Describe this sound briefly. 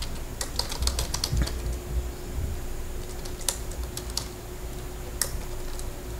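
Computer keyboard typing.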